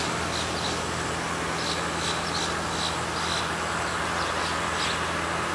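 Distant steady drone of a Basler BT-67's twin Pratt & Whitney PT6A turboprop engines as the aircraft climbs away. Short high chirps come and go over it.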